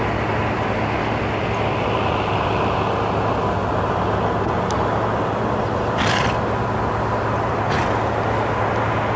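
Steady outdoor background rumble and hiss with a constant low hum, a short hissing burst about six seconds in, and a quick run of four clicks near the end.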